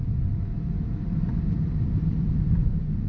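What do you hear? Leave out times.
Steady cabin noise of a 2023 Toyota Avanza 1.3 CVT cruising on the highway: a low, even road and tyre rumble with the engine running underneath, heard from inside the car.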